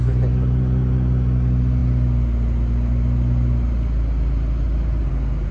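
Car engine and road noise heard from inside the cabin while driving: a steady low engine drone that eases off about four seconds in.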